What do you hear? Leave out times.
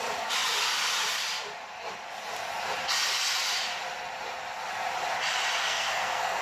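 Steam locomotive pulling away slowly, its exhaust coming as long hissing blasts of steam.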